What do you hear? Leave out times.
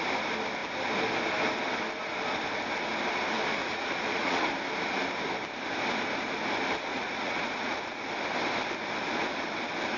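Steady road noise of a car driving at highway speed, tyre rumble and wind, heard from inside the cabin, swelling and easing slightly.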